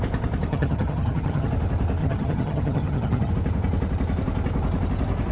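Wooden motorboat's engine running steadily with a fast, even chugging, heard from on board the boat.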